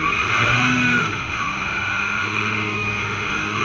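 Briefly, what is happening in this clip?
Snowmobile engine running under way through deep snow, its pitch rising and falling again and again as the throttle is worked.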